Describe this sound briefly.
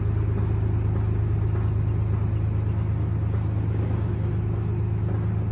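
Heavy diesel construction-machine engine running.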